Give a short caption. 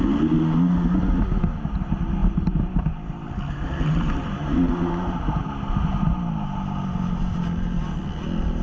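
Honda CRF250 motocross bike's single-cylinder four-stroke engine under hard riding, its pitch repeatedly climbing and dropping as the throttle is opened and closed through the gears.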